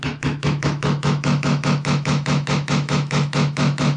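A homemade mallet with a steel head turned from an electric motor's rotor rapidly taps the wooden handle of a chisel, about six quick even strikes a second, driving the chisel into a wooden board.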